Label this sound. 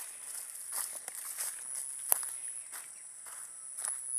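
footsteps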